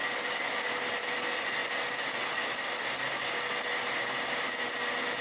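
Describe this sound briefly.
Metal coil slitting line running steadily as the slit strips feed through. A continuous mechanical noise with a fine, rapid high rattle and a steady hum underneath.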